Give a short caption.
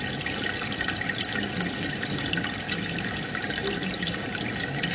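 Aquarium filter bubbling steadily: a constant watery trickle with a fine crackle of small bursting bubbles.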